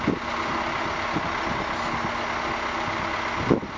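Heavy diesel engine of a crawler crane running steadily at low revs with an even hum while it holds up a large steel pipe section.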